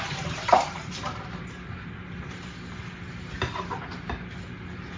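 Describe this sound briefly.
A spatula stirring wet cornbread dressing in an Anchor Hocking glass mixing bowl: soft squishing and scraping.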